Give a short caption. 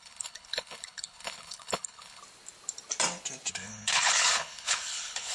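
Pots, pans and utensils clattering on a stovetop.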